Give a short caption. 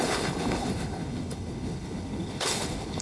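A homemade PVC picking pole working in tree branches: a soft rustle of twigs and leaves.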